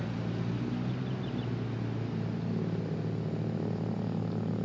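A steady mechanical hum with a low, even drone.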